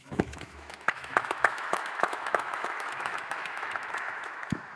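Audience applauding: a dense patter of many hands clapping that starts just after the opening and thins out near the end.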